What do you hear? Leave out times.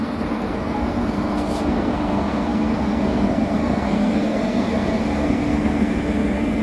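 An Indian Railways WAP-7 electric locomotive and its passenger coaches rolling past a platform: a steady rumble of wheels on rails with a constant hum, swelling slightly as the coaches go by.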